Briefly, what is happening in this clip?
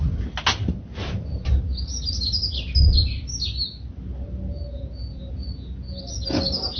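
A small songbird sings in three stretches of quick, high chirping phrases. Over it come sharp clicks and knocks from a break-barrel spring air rifle, the Venom TDR, as it is cocked, loaded with a pellet and shut.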